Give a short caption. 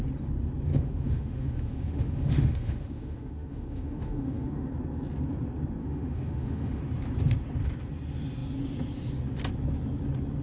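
Steady low rumble of a car driving, heard from inside its cabin: engine and tyre noise, with a few faint, brief clicks and knocks.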